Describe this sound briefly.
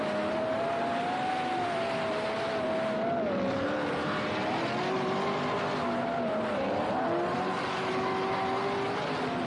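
A drift car's engine revving up and down over and over as the car slides around the track, with tyre squeal.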